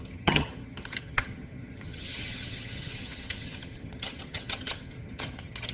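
Small plastic handling sounds: light clicks of diamond painting drills and clear plastic storage containers, with a soft rustle of a plastic drill bag around the middle, as the drills are tipped from the bag into a container.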